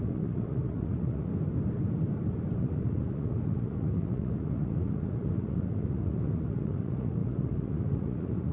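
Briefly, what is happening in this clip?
Steady low rumble of a Boeing 787-9 airliner's engines and airflow inside the passenger cabin, holding an even level.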